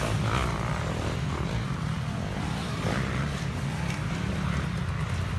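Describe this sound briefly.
Several youth mini dirt bikes revving as they pass close by one after another on a dirt woods track, their engines rising and falling in pitch as the riders work the throttle.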